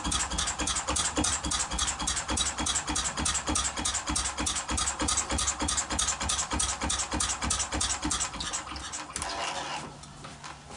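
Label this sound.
model diesel engine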